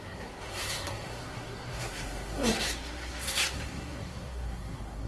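Metal fan blade being worked off a heater blower motor's shaft with locking pliers: a handful of separate metal clinks and knocks with some rubbing in between.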